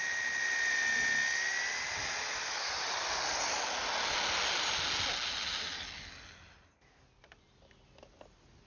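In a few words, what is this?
power drill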